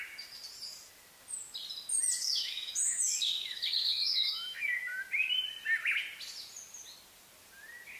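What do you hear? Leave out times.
Birds singing.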